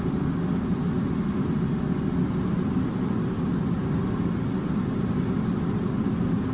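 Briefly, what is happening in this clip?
Steady low mechanical drone, its level and pitch unchanging.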